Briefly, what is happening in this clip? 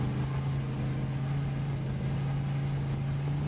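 Dirt-track race car's engine heard from inside the cockpit, running steadily at an easy pace on laps without racing.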